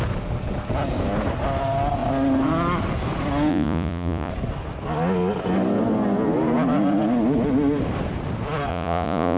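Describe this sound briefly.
2021 Yamaha YZ125 two-stroke motocross engine revving hard and changing gear as it races around a dirt track, its pitch rising and falling again and again.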